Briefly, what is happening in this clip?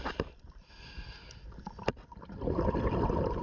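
A scuba diver breathing underwater through an open-circuit regulator.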